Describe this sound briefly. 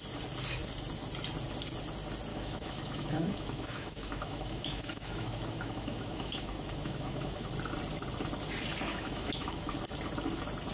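Besan-battered fish deep-frying in hot oil in a karahi.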